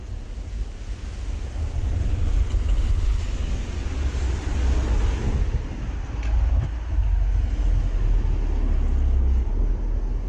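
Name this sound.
wind noise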